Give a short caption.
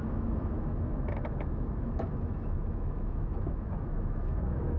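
Road and engine noise heard inside a moving car: a steady low rumble from tyres and engine.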